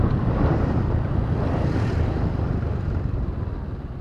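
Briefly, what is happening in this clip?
Wind rushing over an action camera's microphone on a moving vehicle, mixed with engine and road noise.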